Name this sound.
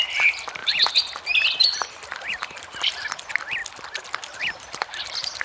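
birds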